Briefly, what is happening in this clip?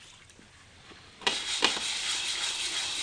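Stiff-bristled scrub brush scrubbing the wet outside of a cast iron pot in quick back-and-forth strokes.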